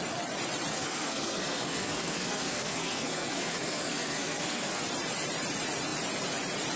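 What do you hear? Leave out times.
Floodwater rushing.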